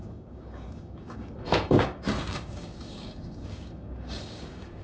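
Plastic cling wrap crinkling and rustling as it is pulled from its box and pressed over a plate, with two sharp cracks about one and a half seconds in, the loudest sound, as the film is torn off.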